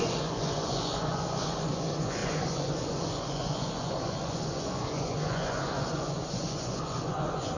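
Chalk scratching on a blackboard as lines are drawn, fairly faint, over a steady low room hum.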